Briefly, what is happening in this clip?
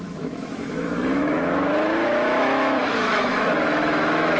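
Car engine noise from an early sound film: a car driven fast, its engine rising and falling in pitch, the sound changing abruptly several times with the cuts between shots.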